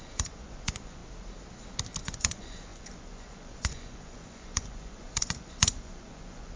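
Plastic keys of a TI-84 Plus C Silver Edition graphing calculator being pressed, about a dozen short sharp clicks at an uneven pace, clustered around two seconds in and again between five and six seconds.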